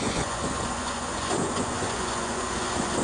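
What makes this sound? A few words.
boat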